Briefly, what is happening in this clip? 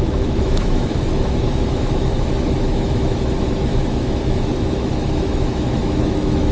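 Steady drone of a semi truck's diesel engine and tyres on a snow-covered highway, heard from inside the cab.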